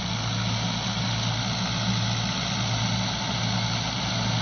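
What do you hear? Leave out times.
Massey Ferguson 165 diesel tractor engine running steadily under load, driving a tractor-mounted wheat straw chopper that blows chopped straw into a trailer; the engine's low, even pulse is overlaid by the chopper's whirring and the rush of blown straw.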